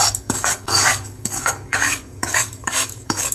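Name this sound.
spatula scraping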